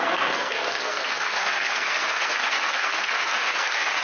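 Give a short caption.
Studio audience applauding, starting suddenly and holding at a steady level.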